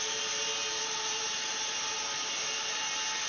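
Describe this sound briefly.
Shen Ko SKG 230S multiple-spindle vertical slicer running under load, its saw blades ripping a wooden board lengthwise into thin slats. It makes a loud, steady rush of sawing noise with a constant hum-like tone that does not let up.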